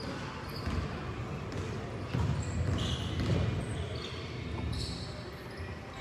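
A basketball being dribbled on a gym floor during play, with short high squeaks of sneakers on the court.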